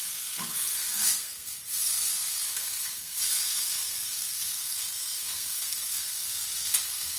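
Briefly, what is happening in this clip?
Rack of lamb searing in a hot pan, the fat sizzling steadily, with a few brief louder surges of sizzle.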